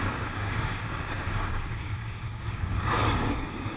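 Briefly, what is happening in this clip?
A snowboard sliding over packed, chopped-up snow makes a rushing scrape, mixed with wind on the camera microphone.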